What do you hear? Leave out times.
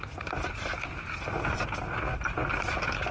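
Gusty wind buffeting a small parked airplane's cabin as a low rumble, with scattered sharp ticks and knocks on the airframe and a faint steady high whine underneath.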